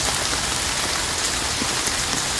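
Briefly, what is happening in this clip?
Steady rain falling, an even hiss with scattered sharper drop hits.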